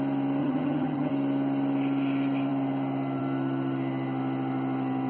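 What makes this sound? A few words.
blender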